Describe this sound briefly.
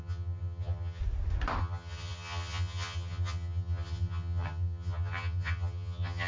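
Kitchen things being handled: scattered knocks and clinks of dishes and cupboards over a steady low hum.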